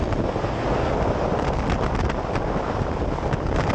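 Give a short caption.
Wind buffeting the microphone of a moving Sea-Doo personal watercraft, over the steady rush of its engine and the hull running across the water.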